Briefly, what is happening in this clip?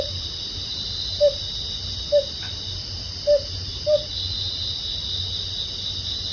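A night chorus of crickets and other grass insects keeps up a steady, high-pitched trill.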